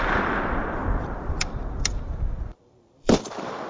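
Barrett M82/M107 .50-calibre rifle fire: the echo of a shot rolls away and cuts off abruptly to silence. About three quarters of the way in comes another very loud, sharp shot, whose echo trails off.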